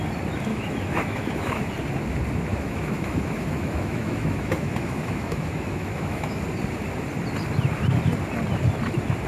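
Steady outdoor background noise by a lake, an even hiss with a few faint sharp clicks.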